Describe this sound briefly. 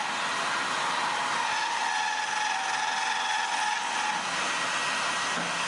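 Bench milling machine running, its small end mill cutting through aluminium bar: a steady high whine over the hiss of the cut.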